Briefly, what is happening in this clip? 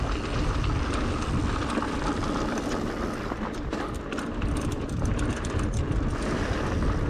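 Wind buffeting the microphone of a camera mounted on a mountain bike's handlebars as it rides fast down a dirt trail, mixed with tyre noise and the rattle of the bike over the ground. Steady and loud, with scattered knocks.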